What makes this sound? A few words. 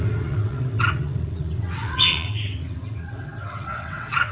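vehicle engine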